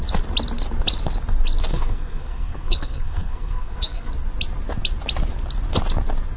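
Domestic chick peeping: short high-pitched peeps in quick runs of two or three, growing sparser towards the end, over a low rumble and a few soft clicks.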